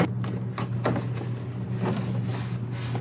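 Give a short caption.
Handling noise from winch power cables being threaded through an engine bay: rubbing and scattered clicks and knocks.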